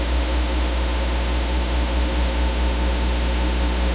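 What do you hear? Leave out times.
Steady electrical hum and hiss, a low mains-type hum with a few fixed higher tones over an even hiss, unchanging throughout.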